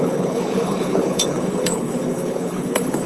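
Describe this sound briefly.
A steady low mechanical hum with four sharp metallic clinks spaced through it.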